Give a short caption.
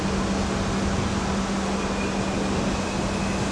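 EF210 electric freight locomotive crawling past at very low speed with a train of tank wagons: a steady noisy rumble under a constant low hum, with faint high squeals now and then.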